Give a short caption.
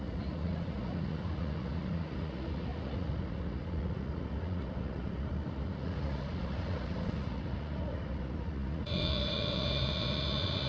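Steady low engine and machinery drone at a canal lock: an inland cargo ship's diesel and the lock gates' machinery.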